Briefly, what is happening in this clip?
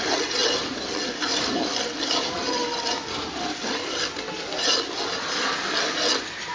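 A steel ladle stirs and scrapes through thick frying tomato-onion masala in a large aluminium pot, in a run of repeated strokes.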